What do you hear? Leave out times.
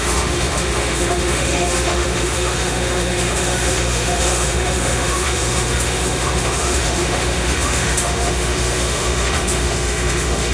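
Tap water running steadily into a stainless steel sink.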